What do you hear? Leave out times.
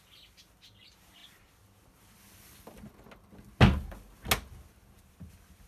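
Cupboard and appliance doors being handled.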